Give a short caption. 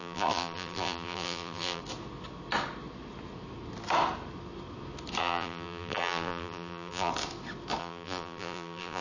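Kitchen knife cutting baby corn on a wooden cutting board: irregular sharp taps of the blade meeting the board, with a few longer scraping slices.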